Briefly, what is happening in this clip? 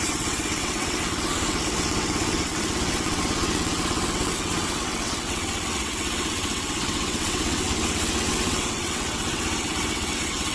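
Band sawmill running steadily, its engine-driven blade sawing a pine log into boards.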